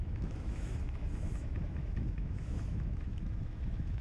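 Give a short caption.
Heavy wind buffeting the microphone of a bicycle-mounted camera as the bike rides along an asphalt road, a steady low rumbling rush.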